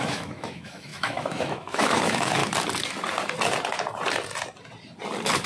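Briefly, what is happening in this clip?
Woven plastic sack rustling and crinkling as it is handled and pulled open, in three spells separated by short pauses.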